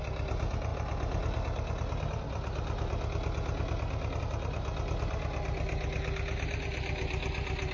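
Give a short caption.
Swaraj 724 XM Orchard tractor's two-cylinder diesel engine running steadily under load, pulling a single-bottom mouldboard plough through the soil.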